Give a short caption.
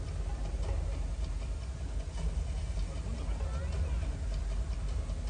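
Staged heavy rain pouring down onto a show pool: a steady, loud rushing with a deep rumble under it, and audience voices over it.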